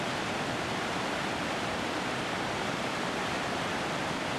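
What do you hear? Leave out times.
Merced River whitewater rapids rushing.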